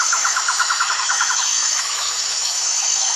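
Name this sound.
birds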